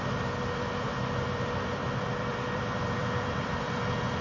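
Crane boom truck's engine running steadily: a low rumble with a thin, steady whine over it.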